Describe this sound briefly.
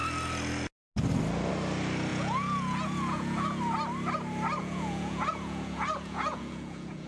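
A four-wheeler's engine running steadily as it pulls away and heads off.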